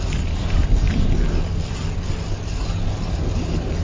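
Wind buffeting the microphone over a steady low rumble of road and traffic noise while riding a bicycle.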